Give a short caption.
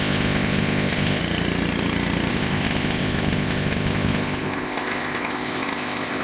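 Pressure washer engine running steadily under load, with the hiss of water jetting from a Ridgid 18-inch surface cleaner as it is pushed over concrete.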